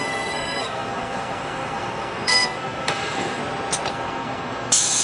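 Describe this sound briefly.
Resistance spot rivet welding equipment running, heard over a hall's loudspeakers.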